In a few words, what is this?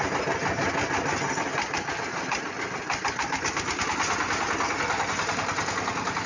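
tractor engine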